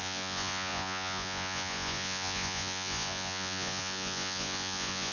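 Water running steadily into a bathtub and splashing as a wet puppy is rinsed of shampoo.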